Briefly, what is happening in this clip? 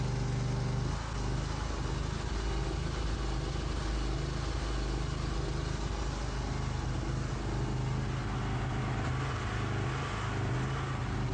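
Engine of a homemade mini excavator running and driving its hydraulics, its steady note shifting several times as the boom, arm and bucket are worked.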